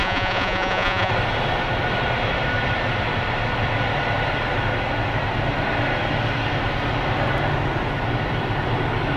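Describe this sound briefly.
Diesel-electric freight locomotives working hard up the bank out of sight, a steady engine drone that slowly fades.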